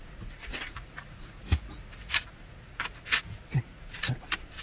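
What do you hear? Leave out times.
Lego plastic pieces being handled on a table: irregular light clicks and taps as parts are picked up and set down.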